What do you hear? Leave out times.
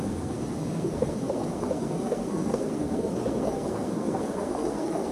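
Steady bubbling, trickling water sound, even throughout.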